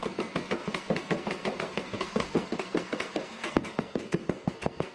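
Nerf Rival Prometheus fully automatic flywheel blaster firing foam balls in a rapid, even stream, several shots a second, over the steady whir of its spinning wheels and feed motor.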